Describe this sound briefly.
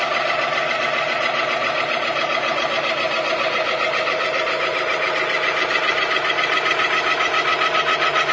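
1926 Savage Arms ice cream refrigeration unit running, its mercury-type hermetic compressor turning as a whole: a steady mechanical hum with a fast warble.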